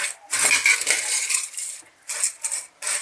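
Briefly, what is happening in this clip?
A steel spoon scrapes and clinks against a pan in quick, irregular strokes as it mixes dry puffed rice with masala.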